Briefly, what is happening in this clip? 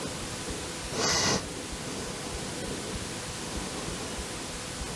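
A steady hiss.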